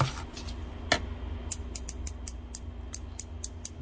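Olsa 3/8-inch-drive, 90-tooth swivel-head ratchet being worked by hand, its pawl clicking fine and evenly about five times a second for a couple of seconds. A single knock comes about a second in.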